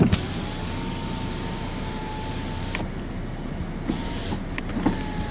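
Power window motor in a 2011 Volkswagen Passat's door whining steadily as the glass lowers. It stops with a click about two and a half seconds in and starts again about four and a half seconds in. A couple of sharp knocks come just before the first run.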